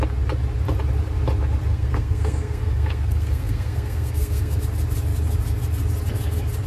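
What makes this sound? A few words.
machine hum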